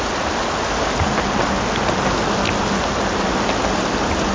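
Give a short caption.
Steady rushing of river water, an even hiss with no break.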